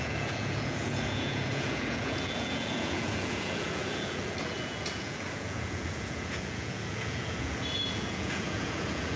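Steady low rumble of a vehicle engine running, with a few brief faint high tones and light clicks over it.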